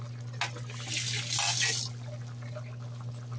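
Two short bursts of liquid noise, running or splashing, with a click just before them, over a steady low hum.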